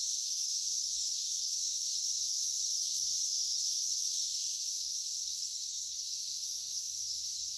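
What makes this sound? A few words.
cicada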